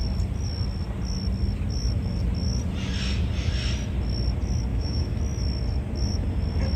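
Insect chirping: short, high-pitched chirps repeating steadily about two or three times a second, over a low steady rumble.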